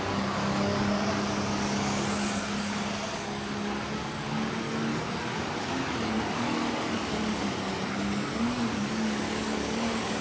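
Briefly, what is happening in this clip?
Light pro stock pulling tractor's turbocharged diesel engine running hard at full throttle during a pull: a loud, steady drone.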